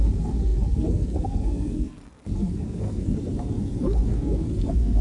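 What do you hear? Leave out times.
Bubbling, gurgling water with a heavy low rumble.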